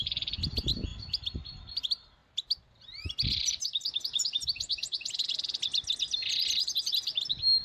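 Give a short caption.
European goldfinch singing: long runs of fast twittering and trills.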